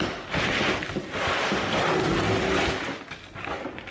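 A cardboard shipping box being opened by hand: cardboard flaps and packing tape scraping and tearing in two longer noisy spells, with a few short knocks.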